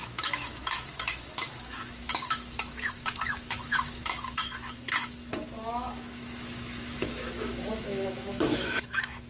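A metal spoon clinking and scraping against a bowl and a nonstick wok, many irregular clicks, as a creamy salted egg sauce is poured in and spread over frying garlic, onion and green chilies. Steady sizzling underneath.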